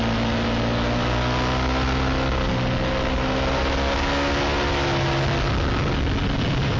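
Sport motorcycle engine running hard at high revs, recorded from the bike itself, with loud wind rush over it. The engine note holds steady, then sags and climbs a little midway as the throttle is worked.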